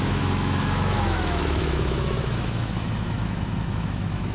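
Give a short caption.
Riding lawn tractor engines running steadily close by, with a thin whine over the engine note.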